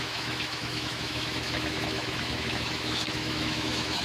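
Water trickling in a backyard koi pond: a steady running-water hiss over a faint steady hum, with a few small clicks and one sharper click near the end.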